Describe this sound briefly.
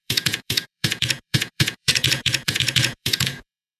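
Computer keyboard being typed on.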